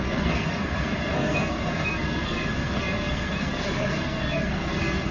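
Steady low rumble of heavy trucks at a loading dock, with a faint high beep repeating through it.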